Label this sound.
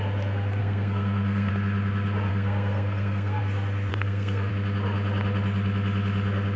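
hum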